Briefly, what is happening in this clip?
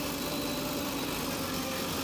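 JCB 3DX backhoe loader's diesel engine running at a steady pitch while the backhoe digs and loads soil.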